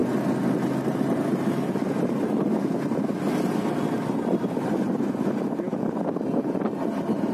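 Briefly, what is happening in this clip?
Motorcycle running steadily on the move, with wind rushing over the microphone.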